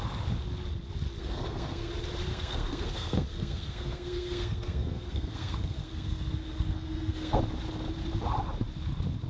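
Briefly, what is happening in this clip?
Wind buffeting the microphone on a foiling dinghy under sail, with water rushing and splashing against the hull. A steady hum runs through most of it.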